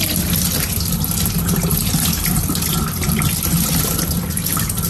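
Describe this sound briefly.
Tap water running into a stainless steel sink and splashing over hands as they rinse a soaked sea cucumber.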